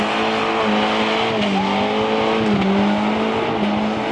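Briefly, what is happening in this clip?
Car engine held at high revs on a slippery muddy climb, the power kept on for traction. The revs waver and dip now and then as the wheels lose and find grip.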